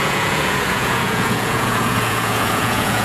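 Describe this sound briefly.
Engine of a small tracked rice-hauling carrier running steadily under load as it drives through a muddy rice field, a low even drone.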